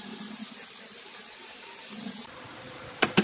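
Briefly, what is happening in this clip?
Angle grinder fitted with a sanding disc running against pine boards.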